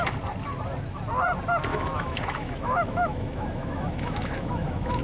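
Cranes calling: short rising-and-falling calls in small groups, at the start, about one and a half seconds in, and again about three seconds in.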